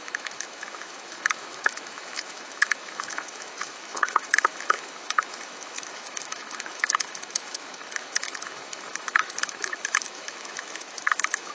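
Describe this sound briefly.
Underwater reef crackle.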